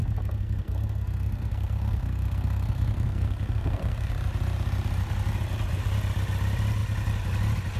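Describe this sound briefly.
Yamaha XJR1300's air-cooled inline-four engine idling steadily through aftermarket exhausts, a low, even sound.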